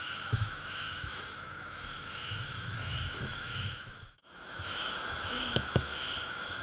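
Crickets chirping: a continuous high trill with a regular chirp about twice a second. A few soft knocks of movement sound underneath, and the sound drops out briefly about four and a half seconds in.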